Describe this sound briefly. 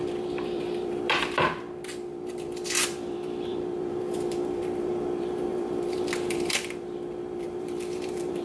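Chef's knife cutting an onion on a plastic cutting board: scattered sharp knocks of the blade on the board.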